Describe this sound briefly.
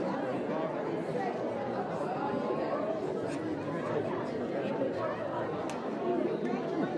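Many people talking at once in a large hall: a steady hubbub of overlapping conversation with no single voice standing out.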